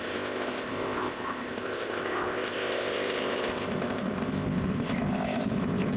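An engine drone that grows steadily louder as it approaches, one steady low tone.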